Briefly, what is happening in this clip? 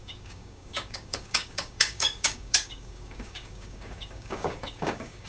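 Timneh African grey parrot making a run of sharp clicks.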